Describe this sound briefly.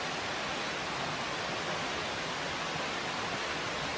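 Small waterfall cascading down stepped rock ledges into a pool: a steady rush of falling water.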